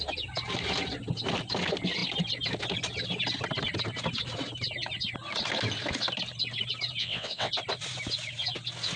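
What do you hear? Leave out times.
Chickens clucking in the background, with scattered clicks and knocks from hands working on a refrigerator's cabinet.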